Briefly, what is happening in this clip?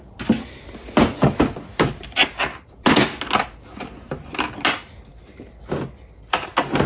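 Unboxing handling noise: a cardboard box sliding and rustling against a hard plastic carry case.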